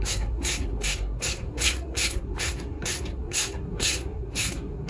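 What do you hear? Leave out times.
Hand screwdriver driving a wood screw through a loom handle into the wooden beam.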